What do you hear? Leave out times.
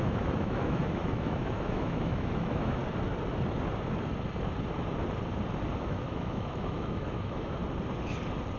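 Steady wind rush on the microphone over a motorcycle running at road speed.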